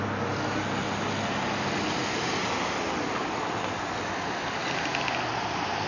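Steady street traffic: several cars and a pickup truck passing close by at low speed, a continuous wash of engine and tyre noise.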